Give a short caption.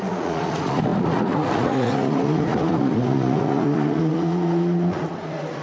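Alpine A110 rally car's engine revving hard through a tight bend, its pitch climbing and dropping with each gear change as it passes.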